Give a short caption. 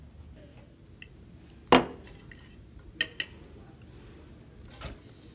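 Cutlery and tableware clinking at a lunch table: forks tapping and scraping on plates and cups knocking down on trays. It comes as several separate sharp clinks.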